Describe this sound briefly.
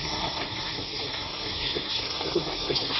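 Water running steadily from a tap into a sink.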